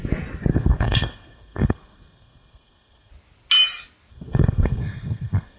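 Mechanical clattering and knocking, then after a short pause a single sharp metallic clink followed by more clattering knocks: a timing belt breaking and the valves striking the piston, damage that makes for an expensive repair.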